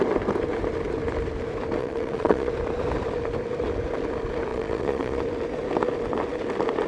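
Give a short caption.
A moving vehicle's motor running steadily, its hum rising slightly in pitch, over road noise, with scattered clicks and knocks.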